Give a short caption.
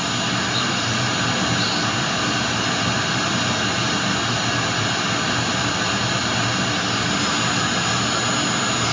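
Shortwave SSB receiver audio with no signal on frequency: a steady hiss of static and band noise.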